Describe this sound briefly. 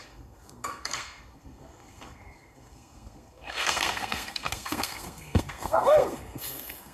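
Training longswords clacking against each other: a few single knocks early.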